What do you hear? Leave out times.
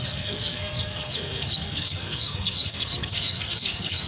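Insects calling.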